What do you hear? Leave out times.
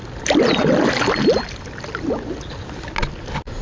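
Kayak paddle strokes in calm water.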